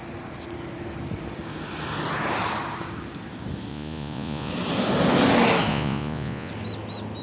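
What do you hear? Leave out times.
Highway traffic: five vehicles pass close by one after another, each a swell of tyre and engine noise that rises and fades.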